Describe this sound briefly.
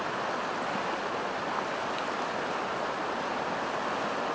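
Steady rush of a shallow river running over rapids, with a faint tick or two late on.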